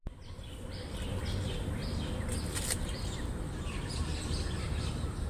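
Outdoor garden ambience: small birds chirping in short, repeated falling notes over a steady low background noise, with a brief burst of noise about three seconds in.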